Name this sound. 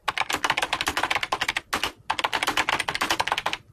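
keyboard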